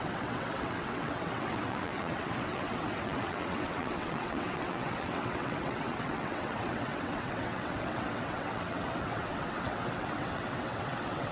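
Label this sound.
creek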